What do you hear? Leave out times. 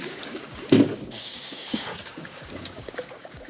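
A hooked bass being landed: water splashing as it is scooped into a landing net beside the boat.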